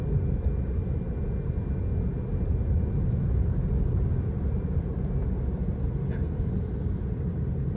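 Steady low road and tyre rumble heard inside the cabin of a moving Tesla electric car, with no engine note.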